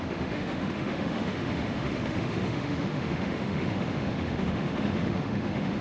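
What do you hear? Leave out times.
Freight train of rail tank cars rolling past, the steady noise of its wheels running on the rails with a clickety-clack over the rail joints.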